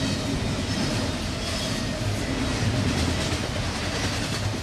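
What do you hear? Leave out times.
Double-stack intermodal freight train rolling past on well cars: a steady low rumble of steel wheels on rail, with repeated short, high-pitched wheel squeals.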